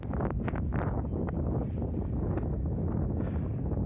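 Strong wind buffeting the microphone: a loud, low, steady rumble with occasional crackles.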